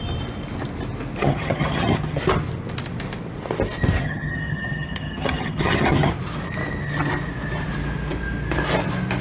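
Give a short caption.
Handling noise from Depron foam-board airframe parts.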